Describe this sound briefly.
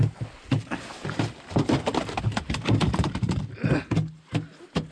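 Fish being handled on the floor of a small boat: irregular knocks and thuds.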